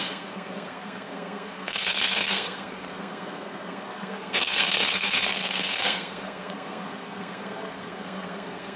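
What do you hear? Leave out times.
Wire-feed (MIG) welder striking short tack welds on steel: five separate bursts of crackling arc.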